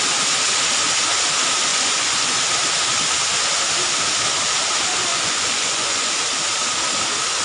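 Man-made waterfall pouring down a rock face: a steady, even rush of falling water.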